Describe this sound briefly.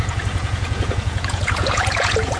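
A small engine running steadily with a rapid low chug, with scattered short splashes and squelches of water and wet mud over it.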